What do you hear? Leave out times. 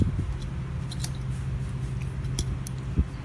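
Small plastic clicks and handling noises as a battery is fitted into a Magicsee Z2 Pro action camera's battery compartment.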